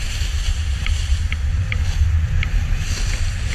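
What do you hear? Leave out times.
Wind rumbling on the action camera's microphone as a snowboard rides down a groomed run, its edges scraping and hissing on the snow in surges with each turn.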